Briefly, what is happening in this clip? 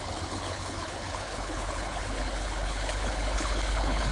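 Stream water running steadily over rocks.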